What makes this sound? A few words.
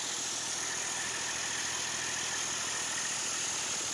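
diesel engine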